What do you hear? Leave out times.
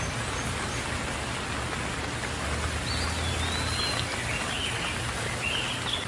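Steady rain falling.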